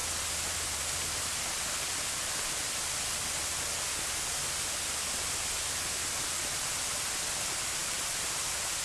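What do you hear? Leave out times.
Rushing water of a waterfall and its stream: a steady, even hiss with no breaks, strongest in the high range.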